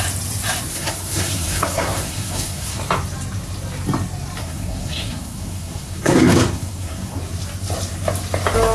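Toasted vermicelli and basmati rice being stirred together in hot oil in a pot: a light sizzle with scattered small clicks of the spoon against the pot, and one louder knock a little past the middle.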